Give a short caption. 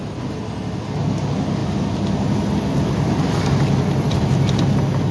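Heavy truck engine running steadily inside the cab, a low drone with road and tyre noise.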